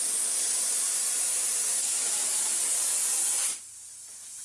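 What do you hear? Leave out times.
A welder heating a 316 stainless steel rod to a glow for bending: a rough hiss.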